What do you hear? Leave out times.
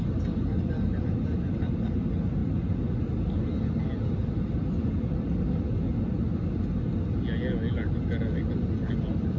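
Airbus A320 cabin noise on final approach: a loud, steady, low roar of the engines and the air rushing past the airframe with the flaps extended, heard from inside the cabin.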